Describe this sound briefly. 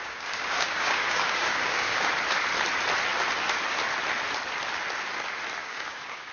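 Audience applauding.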